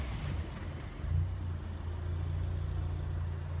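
A car engine running steadily at low revs, a low hum that grows a little stronger about a second in.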